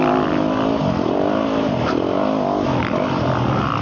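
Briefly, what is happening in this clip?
Motocross bike engine ridden hard, its revs rising and falling with the throttle through the corners and straights.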